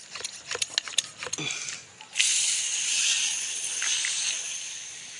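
Water spray hissing steadily, switched on suddenly about two seconds in, after a run of light clicks.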